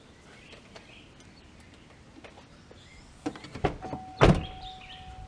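A pickup truck door being shut: a few clicks, then one heavy thunk about four seconds in, with a steady single-note tone for about a second and a half after it and a few light knocks near the end.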